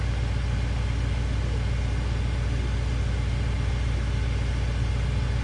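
BMW engine idling steadily with the air conditioning switched on, its compressor engaged.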